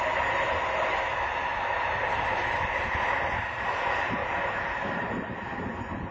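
A train passing at speed: a steady rushing noise with a whine in it, gradually easing off over the last few seconds.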